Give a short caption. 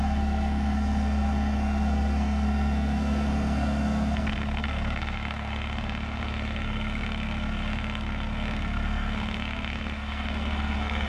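Alon A2 Aircoupe's Continental C90 flat-four engine and propeller droning steadily in the cockpit.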